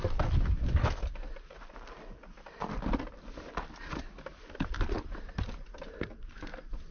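Footsteps crunching and scuffing on a gravelly dirt trail over rock, in an irregular walking rhythm, loudest in the first second.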